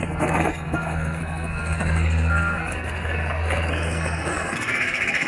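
John Deere 50G compact excavator's diesel engine running with a steady hum, with its warning alarm beeping. The engine hum drops away near the end.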